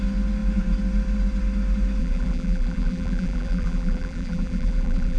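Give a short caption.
Fishing boat's engine running steadily while under way, a constant deep rumble with a steady hum.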